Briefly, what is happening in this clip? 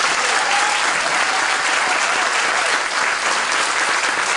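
Audience applauding: steady, dense clapping from a lecture-hall crowd.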